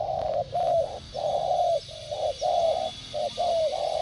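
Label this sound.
spotted dove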